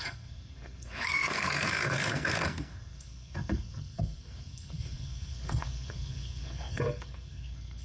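Cordless drill driving a screw into a wooden deck railing in one loud run of about a second and a half, followed by a few light knocks and clicks.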